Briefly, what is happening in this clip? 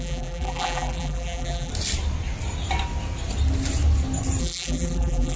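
Irregular crisp snaps and clicks of green onion stalks and small fish being cut on upright bonti blades.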